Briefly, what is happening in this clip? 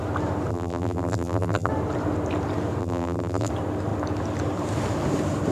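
Chewing and eating with bare hands: scattered small clicks and smacks of mouths and fingers in rice and fish, over a steady low hum.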